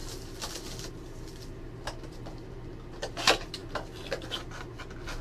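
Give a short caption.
Hands tearing open a cardboard Panini Prizm basketball blaster box: scattered rips, taps and rustles of cardboard.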